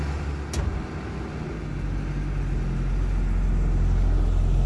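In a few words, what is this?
car engine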